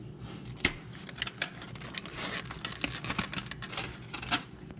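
Aluminium foil crinkling while a metal fork scrapes and clicks through it, in irregular sharp crackles with a few louder clicks.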